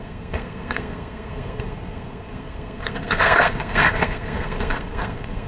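A couple of faint clicks, then a short run of scraping, crunching footsteps on loose rock and rubble, loudest about three and a half seconds in.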